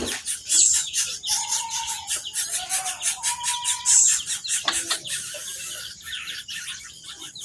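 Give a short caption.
Fowl clucking softly in short arched calls.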